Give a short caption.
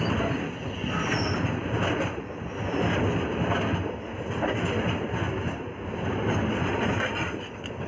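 Loaded BOXN freight wagons rolling directly over the camera between the rails: steel wheels clattering on the track.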